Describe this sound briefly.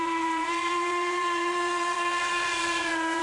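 Western Maryland 1309's steam whistle, a chord of several notes, blowing loud long blasts as the 2-6-6-2 articulated steam locomotive comes past. A low steady rumble comes first.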